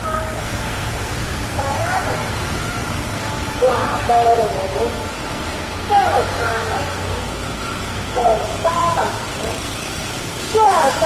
Ln., Fuying Rd., Xinzhuang Dist. - Small alley
Small alley, Sound from Factory, Traffic Sound
Zoom H4n +Rode NT4